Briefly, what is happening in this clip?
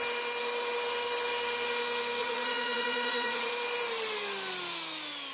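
Electric hand planer switched on.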